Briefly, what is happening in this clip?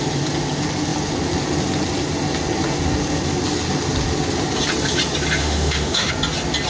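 Fried rice sizzling in a steel wok over a steady low rumble.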